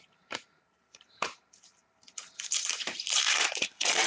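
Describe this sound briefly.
Three sharp taps.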